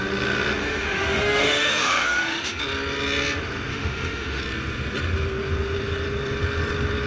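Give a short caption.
Motorcycle engines under way in a group ride, with wind noise over the bike-mounted camera.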